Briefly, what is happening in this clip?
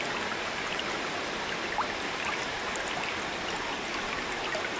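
Steady rush of water from the Tokaizu River at Narusawa Falls, with many small splashes ticking through it.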